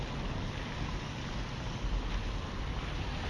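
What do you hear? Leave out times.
Wet city street noise: car tyres hissing on the rain-soaked road.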